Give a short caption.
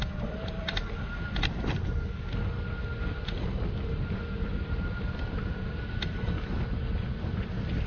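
Riding a scooter over city asphalt: a steady low rumble of wind on the microphone and tyres on the road, with rattling clicks and knocks over bumps and cracks.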